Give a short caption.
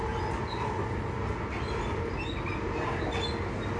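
Class 334 electric multiple unit running at speed, heard from inside the passenger saloon: a steady rumble of wheels on rail with scattered clicks.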